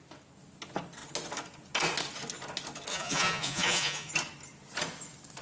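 A run of clicks, knocks and rattles as a metal lever door handle is worked and its latch released, loudest about one and a half to three and a half seconds in.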